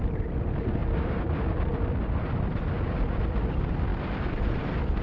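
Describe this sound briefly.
Wind rushing over the camera microphone on a road bike descending at speed: a loud, steady buffeting rush with a faint steady hum underneath.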